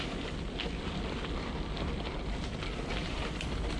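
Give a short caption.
Wind buffeting the microphone on a moving bike, a steady low rumble, with scattered sharp clicks and ticks throughout.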